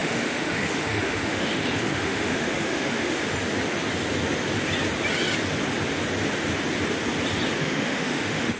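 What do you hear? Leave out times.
Countryside ambience.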